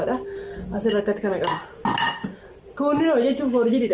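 A pot and its lid being handled, with two sharp clinks about two seconds in, under a woman talking.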